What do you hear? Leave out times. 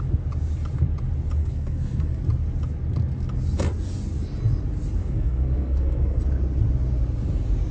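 Car driving on a rain-wet road, heard from inside the cabin: a steady low road and engine rumble with tyre hiss.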